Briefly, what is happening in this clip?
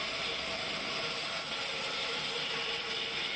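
Large vertical band saw cutting lengthwise through a thick pine beam: a steady, even hiss of the blade in the wood.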